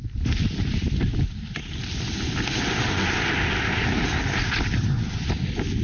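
Wind buffeting the microphone of a moving camera on a snowboard run, with the hiss of board edges sliding and carving over packed snow, strongest through the middle. The rumble dips briefly just after the start.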